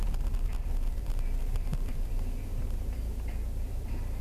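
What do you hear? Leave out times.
Steady low rumble of a car driving on a wet expressway, heard from inside the cabin.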